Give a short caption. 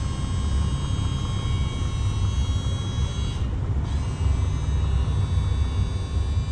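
Electric-hydraulic cab-tilt pump of a Scania R450 running steadily as the cab tips forward.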